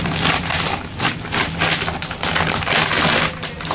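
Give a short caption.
Plastic packet of custard powder crinkling in the hands as it is tipped, squeezed and shaken, with powder pouring out into a basin of dry bait mix.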